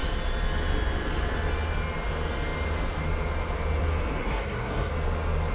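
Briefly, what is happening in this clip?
Amazon rainforest ambience.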